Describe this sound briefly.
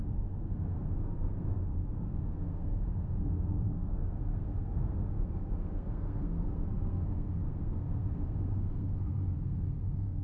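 A car being driven, its engine and tyre noise heard from inside the cabin as a steady low rumble, with a few faint clicks.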